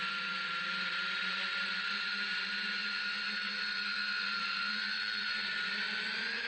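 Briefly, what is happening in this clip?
F550 hexacopter's six electric motors and propellers droning steadily in flight, heard up close from a camera on the frame, with a high whine over the drone. The pitch shifts up and down slightly as the throttle changes.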